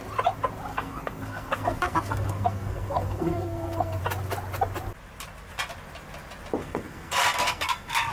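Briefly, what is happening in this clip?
Chickens clucking.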